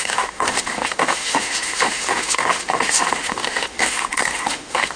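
A utensil stirring a thick spice, lemon-juice and oil marinade in a bowl, with irregular clicks and scrapes against the bowl as the paste is mixed.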